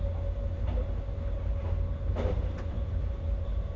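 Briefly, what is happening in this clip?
Alex regional passenger train running along the line, heard from on board.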